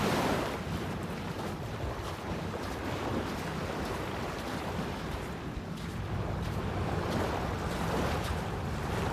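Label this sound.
surf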